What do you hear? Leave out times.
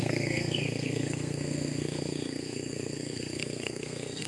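A motor vehicle passing on the nearby road.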